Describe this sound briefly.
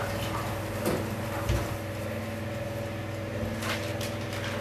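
Kitchen clatter.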